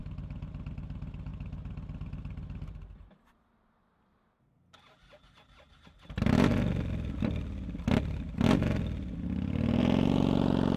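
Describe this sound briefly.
Harley-Davidson bagger's V-twin idling through a Bassani Road Rage B4 2-into-1 megaphone exhaust.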